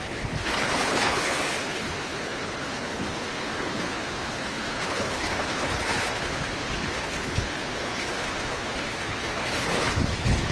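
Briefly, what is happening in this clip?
Ocean surf.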